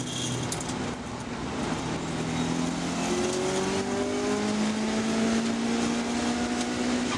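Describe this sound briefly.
Car engine heard onboard, driven hard around a race circuit. Its note climbs under acceleration, drops suddenly at each gear change and falls away when slowing for corners, over and over.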